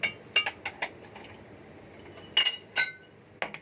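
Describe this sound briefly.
Scattered clinks and knocks of utensils against a stainless steel bowl and dishes.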